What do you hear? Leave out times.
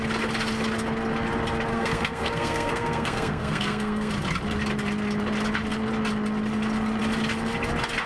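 Rally car engine heard from inside the cabin, held at steady high revs.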